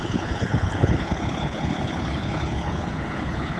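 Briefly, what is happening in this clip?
Windstar Lines charter motorcoach's diesel engine idling steadily while parked.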